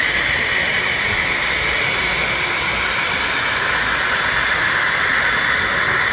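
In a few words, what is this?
model locomotive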